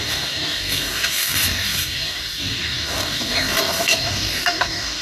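Light clinks and scrapes of tableware, a spoon in ceramic bowls and a cat's steel bowl on a table, with a sharp click about four seconds in and a few quick ticks after it.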